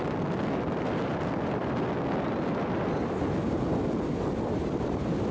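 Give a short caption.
Wind blowing across the microphone over the wash of sea surf, a steady rushing noise.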